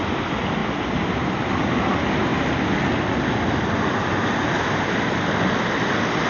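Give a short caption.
Ocean surf breaking and washing over the boulders of a rock jetty.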